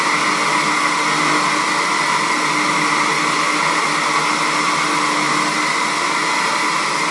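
Electric hand mixer running steadily in a bowl: an even motor whir with a steady hum.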